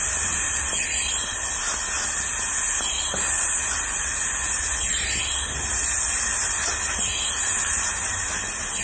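Oxy-gas brazing torch flame hissing steadily and faintly as it heats a bronze joint for brazing with silver filler rod.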